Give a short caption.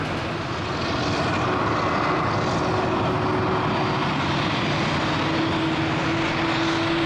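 Airbus A340-300's four CFM56-5C turbofan engines running at taxi power: a steady jet rumble with a thin whine.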